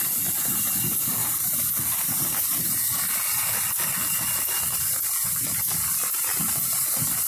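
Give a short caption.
Norfolk & Western J-class 4-8-4 steam locomotive No. 611 passing slowly at close range: a steady hiss of steam over a regular chuffing of its exhaust.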